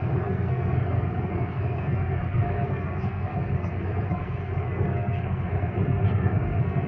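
Steady road noise inside a moving car's cabin: a low rumble of tyres and engine at highway speed.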